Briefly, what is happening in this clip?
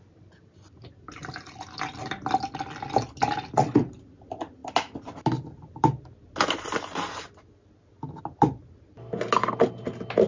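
Kitchen knife cutting through a crisp apple on a wooden cutting board: a quick run of crunchy cuts and knife taps on the board.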